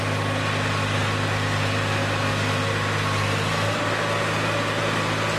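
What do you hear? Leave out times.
Steady machine hum of a TMR feed mixer wagon running as it unloads mixed fodder along the feed alley, with a few constant tones held over it.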